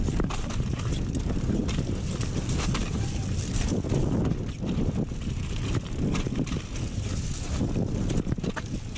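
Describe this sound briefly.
Mountain bike riding over rough trail: a steady rumble of wind on the microphone and tyres on the ground.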